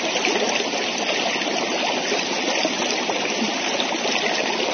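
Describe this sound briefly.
Shallow stream flowing and trickling steadily over its muddy bed.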